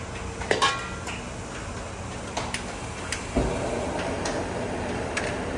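A steel ladle clinks a few times against a steel wok holding a little oil, one knock about half a second in ringing briefly. About three and a half seconds in, a steady rushing noise grows louder as the gas burner under the wok flares up.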